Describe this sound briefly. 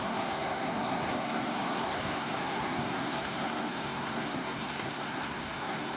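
Steady outdoor hiss with no bird calls to be heard.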